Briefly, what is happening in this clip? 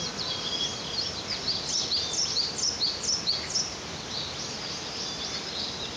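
Small songbirds singing in woodland.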